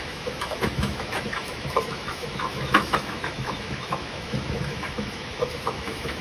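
Giant panda licking out a metal bowl held to its face: irregular wet tongue smacks and clicks, a few a second, with a louder one about halfway through.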